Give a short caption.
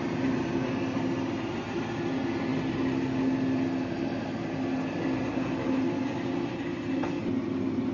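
Metal planer running steadily while it planes the ways of a cast-iron lathe bed. The machine has a constant low hum.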